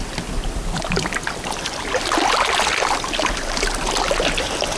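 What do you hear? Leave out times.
Riverbank ambience while a heavy rod is fought from shore.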